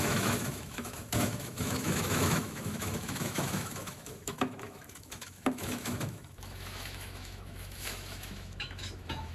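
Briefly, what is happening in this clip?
Seawater pouring and dripping off strings of oysters hoisted out of the sea, like heavy rain, with a louder rush and several sharp knocks as the oyster clusters clatter into wire baskets.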